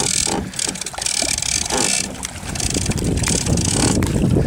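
Wind buffeting the microphone on a boat at sea: an uneven low rumble throughout, with a rushing hiss that comes and goes.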